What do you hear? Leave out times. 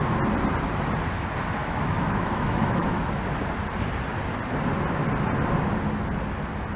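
Road traffic on the bridge overhead, a steady wash of passing vehicles that swells and fades.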